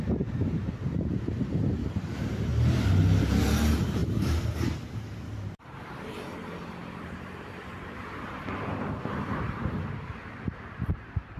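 Sports car engines on a city street. A deep engine rumble swells to its loudest about three to four seconds in, then after an abrupt cut a steadier engine note runs on with road noise.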